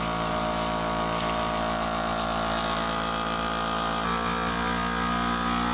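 Countertop vacuum sealer's pump running with a steady hum, drawing the air out of a bag of peppers. Its note changes about four seconds in as the bag pulls tight.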